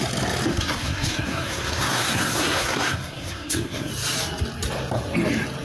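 Wooden straightedge scraping across a wet cement-mortar floor bed as it is screeded level, in uneven strokes with a few light knocks, over a low steady hum.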